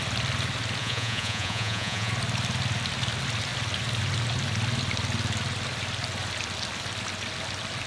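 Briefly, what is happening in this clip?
Steady splashing and churning of pond water.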